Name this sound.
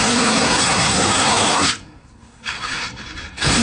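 drill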